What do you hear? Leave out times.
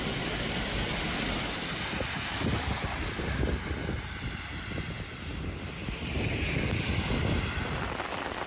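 Steady rushing noise of a heavy rainstorm.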